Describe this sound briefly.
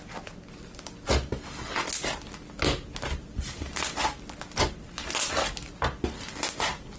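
Hands stretching, squishing and poking a dense, doughy cloud slime, giving many irregular crackling sizzles and small pops as air pockets burst.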